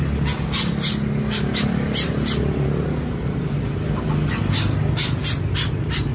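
A motor vehicle engine running steadily nearby, a low hum, with irregular sharp snips of scissors cutting up snails.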